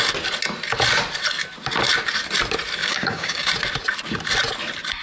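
Screwdriver tip scraping and prying packed nest debris out of the completely blocked exhaust outlet of a Husqvarna 553RBX brushcutter, in a run of irregular scratching strokes with small clicks.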